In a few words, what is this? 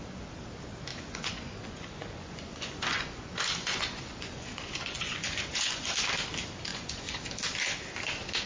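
packaging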